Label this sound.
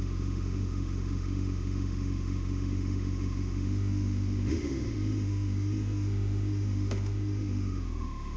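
motorcycle engine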